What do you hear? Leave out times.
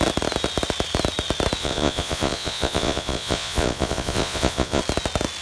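Professional fireworks display in full barrage: a dense, rapid string of bangs and crackles.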